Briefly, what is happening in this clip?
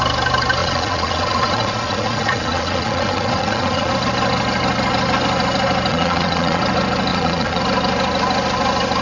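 1941 McCormick-Deering Farmall H tractor's four-cylinder engine running steadily at low speed while pulling a towed hay baler.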